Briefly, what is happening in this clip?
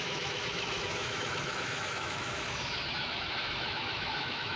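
Hyundai Santro Xing petrol engine, fitted with an aftermarket CNG sequential injection kit, idling steadily, heard close under the open bonnet.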